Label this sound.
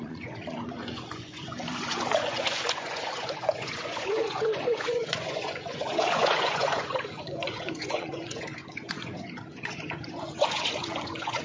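water lapping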